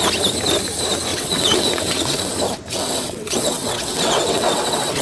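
Radio-controlled scale rock crawler's electric motor and gears whining as it climbs over rocks, the pitch rising and falling with the throttle and cutting out briefly twice a little after two and a half seconds in.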